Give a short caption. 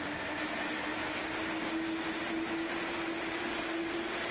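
Heavy rain pouring steadily while an MTR East Rail Line electric multiple-unit train passes on the next track.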